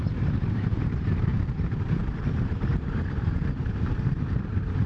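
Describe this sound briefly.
Motorcycle cruising along a road at a steady speed: a steady engine hum under wind and road noise, picked up by a camera on the bike.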